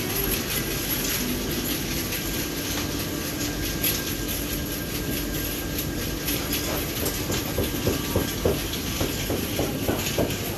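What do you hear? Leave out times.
Supermarket background noise: a steady wash of store sound with scattered light clicks and rustles.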